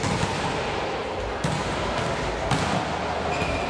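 Volleyballs being hit and smacking onto the hard court during a warm-up in a large sports hall, with three sharp smacks over a steady background of hall noise.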